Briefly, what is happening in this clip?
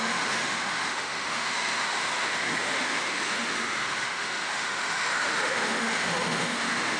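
Distler H0 battery-powered toy train running round its track: the small electric motor whirring and the wheels rattling over the rails in a steady run, growing louder and fainter as the train circles.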